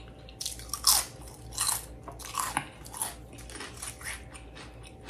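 Close-miked eating of ridged potato chips: an irregular run of crisp crunches as the chips are bitten and chewed, the loudest about a second in, two seconds in and near three seconds.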